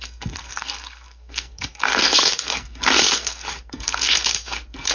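White slime with pink bits in it being stretched and squeezed by hand, making sticky crackling and popping. Faint at first, it turns louder and denser about two seconds in.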